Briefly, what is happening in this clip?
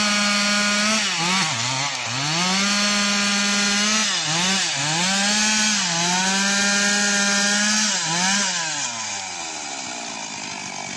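Two-stroke chainsaw running at high revs, its pitch repeatedly sagging and recovering as it bogs under load in a cut.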